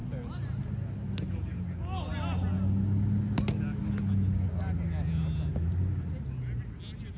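A roundnet (Spikeball) serve: two sharp slaps in quick succession about three seconds in, the hand striking the small rubber ball and the ball bouncing off the trampoline net. Under it runs a steady low rumble.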